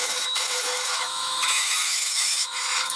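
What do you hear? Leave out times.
A gouge cutting a spinning wood spindle blank on a lathe.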